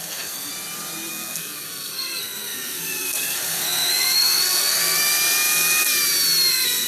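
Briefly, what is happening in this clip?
Kingtech K-180 model jet turbine in its cool-down after shutdown.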